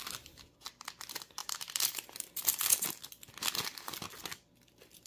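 Foil wrapper of a Dragon Ball Super Card Game booster pack crinkling and tearing as it is ripped open by hand. The crackling stops about four and a half seconds in.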